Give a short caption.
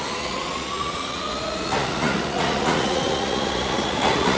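R160B subway train with Siemens propulsion pulling out of the station.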